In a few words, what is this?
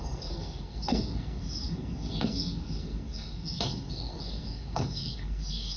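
canvas tapping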